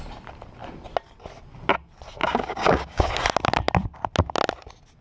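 Clicks, knocks and crackles of an old mushroom ceiling-light fixture and the rusty debris inside it being handled. The sounds are sparse at first and become a dense run of clattering and crunching about halfway through.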